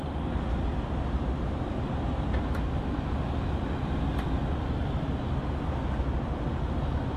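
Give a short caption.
Steady low rumble, with about ten faint sharp clicks scattered through it as plastic wiring-harness plugs are pressed back onto a Trane Symbio 700 controller board.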